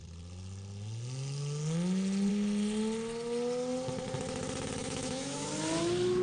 Soundscapes > Other
Sounds from Wildcards Drag Race 2025